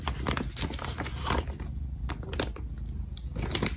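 A crinkly pet-treat bag being handled, giving irregular crackling and crunching clicks.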